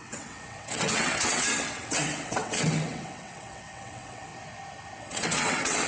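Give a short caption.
Automatic lead bullet casting machine working through its cycle.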